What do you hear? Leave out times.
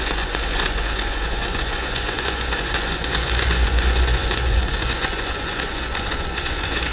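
Stick (MMA) welding arc burning at about 90 amps.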